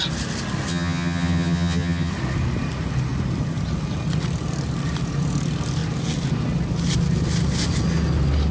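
A motor engine running steadily, growing louder toward the end, with a few sharp clicks and taps, the loudest just after the start.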